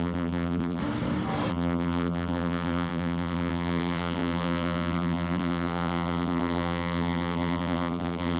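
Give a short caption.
Pre-1980 classic banger racing cars' engines running hard together in a race, several engine notes rising and falling as the cars accelerate and ease off.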